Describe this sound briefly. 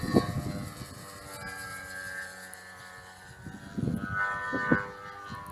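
Distant DA-100 two-stroke gas engine with canister exhaust on a 2.6 m Extra 330 RC aerobatic plane: a faint drone whose pitch rises and falls with throttle and manoeuvres.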